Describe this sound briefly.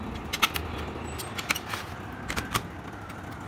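Scattered small clicks and taps of a screwdriver and fingers on a laptop's screws and plastic case as it is taken apart, at irregular moments over steady low background noise.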